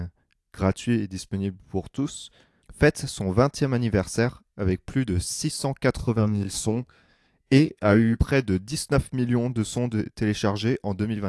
Speech > Solo speech
Using a Tascam FR-AV2 and Shure SM58 Made by a half French half british Male in his late 20s. 2025 May 06
Anniversary, France, Tascam